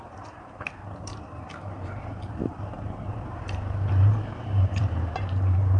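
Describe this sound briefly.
Eating by hand: fingers squishing rice and curry on a plate and chewing, with many small wet clicks.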